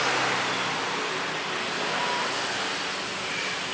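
Motor scooter engine running steadily close by, cutting in suddenly just after the start, under a broad hiss of noise.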